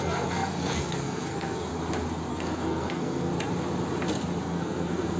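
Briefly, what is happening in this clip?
Mitsubishi Fuso Super Great truck's diesel engine idling steadily.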